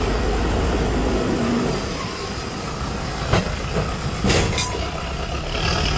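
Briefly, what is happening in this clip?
Backhoe loader's diesel engine running.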